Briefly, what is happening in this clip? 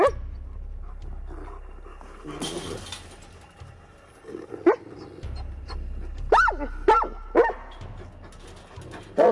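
Large livestock guardian dogs barking in quick runs of short barks, several runs over the stretch. This is a rank fight, with the dominant dog punishing the newcomer.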